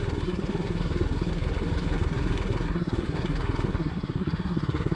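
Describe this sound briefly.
A quad bike's (ATV's) engine running steadily while the machine is ridden along, heard close up from the rider's seat.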